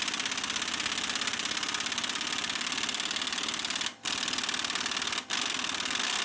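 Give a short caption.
Air impact wrench hammering a nut down on a leaf-spring U-bolt.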